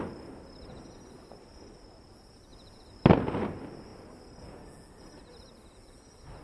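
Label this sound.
fireworks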